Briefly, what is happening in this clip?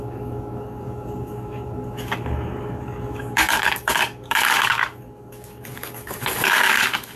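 Small decorative stones clattering as they are dropped and set into the plastic basin of a tabletop water fountain, mixed with a plastic bag crinkling, in irregular bursts.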